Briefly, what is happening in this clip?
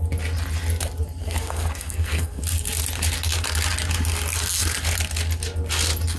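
Clear plastic packaging crinkling and rustling in irregular bursts as a diamond painting kit is handled, over a steady low hum.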